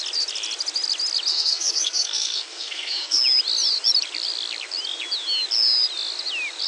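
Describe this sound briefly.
Dawn chorus of songbirds at sunrise: many rapid chirps, trills and warbling phrases overlapping almost without pause, over a faint steady hiss.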